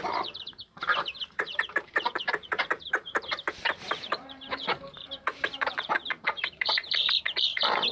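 Young beldi (native) chicks peeping while they peck starter crumble off a hard floor, their beaks making rapid, sharp tapping clicks, with a hen giving a low cluck about halfway through.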